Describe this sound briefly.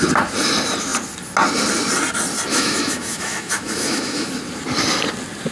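Chalk writing on a blackboard: faint scratching.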